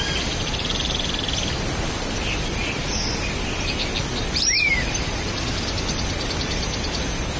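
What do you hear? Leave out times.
Wild marsh ambience: scattered short bird chirps and calls with brief insect trills over a steady high hiss.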